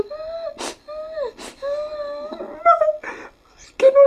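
A man's theatrical mock crying: several long, wavering wails, each broken by a sharp, sobbing gasp of breath.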